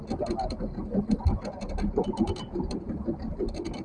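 Small boat's outboard motor running at low speed, a steady low rumble mixed with wind noise and scattered light knocks, with one loud dull thump about one and a half seconds in.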